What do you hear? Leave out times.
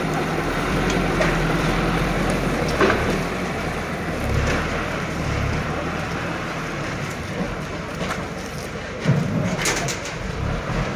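Front-loader tractor's engine running steadily as it works its bale grab, lifting and carrying a bale of crushed plastic bottles.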